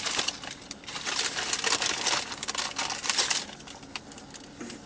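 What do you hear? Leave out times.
A paper fast-food bag rustling and crinkling as a hand rummages in it to pull out food.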